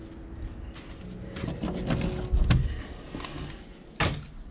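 A door being opened by its latch and handle: a few knocks and handling thumps, then a sharp click just past four seconds in.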